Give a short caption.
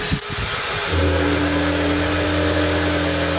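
Corded electric drill used as a router in a homemade plywood base: a few faint clicks.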